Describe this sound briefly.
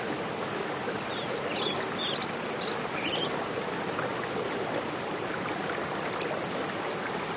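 Mountain stream and small waterfall rushing steadily over rocks.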